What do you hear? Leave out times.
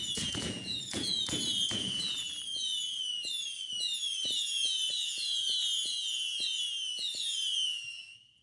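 Screamin Demon whistling firework firing a rapid stream of overlapping screaming whistles, each falling in pitch, with steady popping.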